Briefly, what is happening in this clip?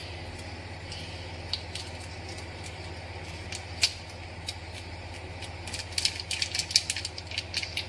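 Steady low hum of a portable gas stove under a wok of heating cooking oil, with scattered small ticks and crackles.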